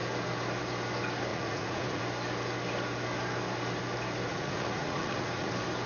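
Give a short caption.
Home reef aquarium running: a steady wash of trickling, splashing circulating water over a constant low hum from the tank's equipment.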